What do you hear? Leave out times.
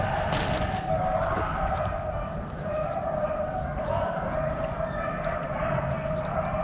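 A pack of beagles baying in the distance, several voices overlapping in one continuous wavering chorus: the hounds running a rabbit's track.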